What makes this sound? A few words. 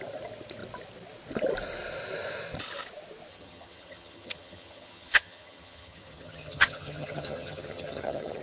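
scuba regulator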